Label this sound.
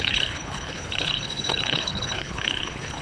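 frog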